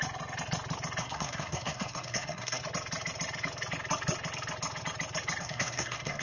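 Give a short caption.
Yamaha RX-King's air-cooled two-stroke single-cylinder engine running at idle, just after a rebuild with a rebored cylinder block and new liner.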